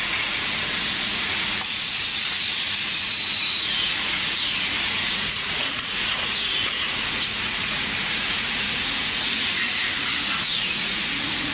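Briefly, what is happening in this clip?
PVC pipe extrusion line running: a steady din of factory machinery with a low hum.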